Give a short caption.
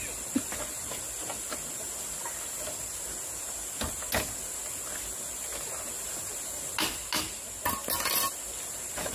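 A steady high insect drone with a few scattered clacks as a bamboo lattice panel is handled.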